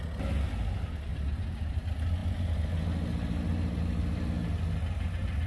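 Air-cooled flat-four engine of a VW Beetle, running at low speed as the car drives slowly past close by.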